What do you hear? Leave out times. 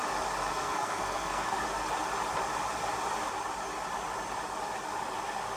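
Kenwood Cooking Chef KM 096 food processor attachment running steadily, its motor driving the fine grating disc as potatoes are grated to a pulp.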